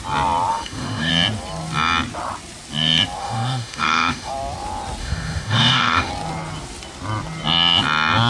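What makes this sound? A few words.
wildebeest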